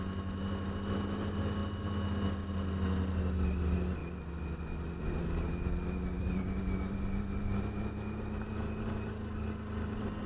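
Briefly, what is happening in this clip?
Motorcycle engine running steadily under way, with wind noise.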